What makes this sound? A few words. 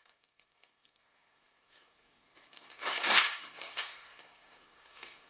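newspaper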